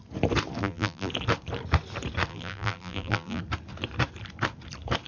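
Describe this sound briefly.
Close-miked chewing of spicy seasoned raw large-eyed herring salad with vegetables: a steady run of wet smacking and crunchy bites.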